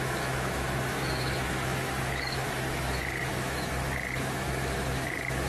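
Frogs calling: four short pulsed croaks about a second apart in the second half, each a little louder than the last, with fainter, higher chirping calls scattered through and a low steady hum beneath.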